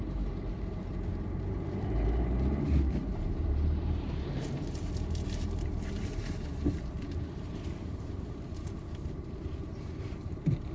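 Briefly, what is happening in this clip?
Car driving on a wet road, heard from inside the cabin: a steady low rumble of engine and tyres, with a few brief clicks.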